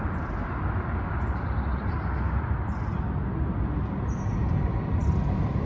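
Steady hum of distant city traffic, with small birds giving short high chirps several times.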